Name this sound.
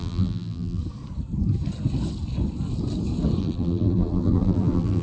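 wind noise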